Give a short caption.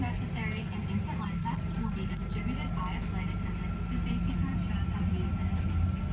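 Airliner cabin noise on the ground.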